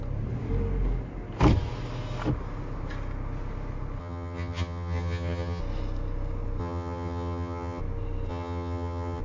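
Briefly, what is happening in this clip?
Truck engine idling as it warms up, heard from inside the cab as a steady hum with a faint held tone.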